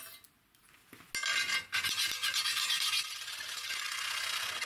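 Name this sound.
metalworking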